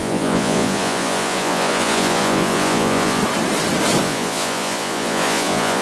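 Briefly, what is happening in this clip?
Cyclone-force wind and heavy driving rain, loud and gusting.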